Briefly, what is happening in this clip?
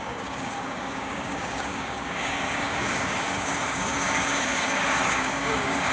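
Freight train's diesel locomotives passing close by, engines running with a steady drone under the rumble and rush of wheels on rail.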